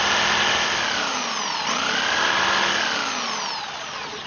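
Electric jigsaw cutting into Douglas fir, making relief cuts: a steady motor whine whose pitch dips about a second in, comes back up, then falls away as the saw winds down near the end.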